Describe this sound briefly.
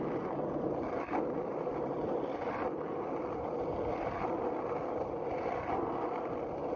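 Skateboard wheels rolling fast over asphalt, a steady gritty roar with occasional clacks as the board crosses cracks and seams.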